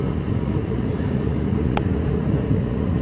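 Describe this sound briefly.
Loaded iron-ore freight train's hopper wagons rolling past: a steady low rumble of steel wheels on rail.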